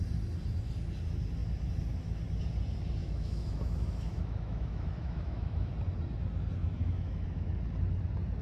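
Steady low outdoor rumble, with a fainter high hiss over it that drops away about halfway through.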